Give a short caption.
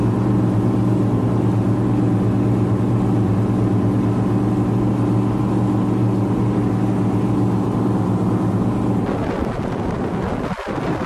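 A vehicle's engine running steadily, with wind on the microphone.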